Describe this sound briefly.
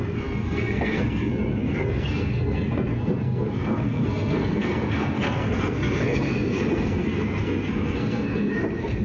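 Double-stack container cars of a long freight train rolling past, a steady loud rumble of steel wheels on rail with short high wheel squeals now and then.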